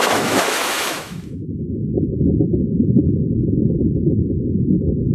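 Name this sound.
water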